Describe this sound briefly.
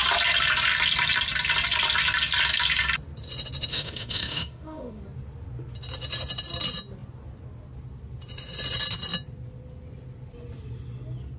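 Pork belly deep-frying in a wok of hot oil.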